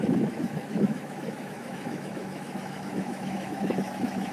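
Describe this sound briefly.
Engine of a Wallard NMC TC-888 belt loader running steadily at idle.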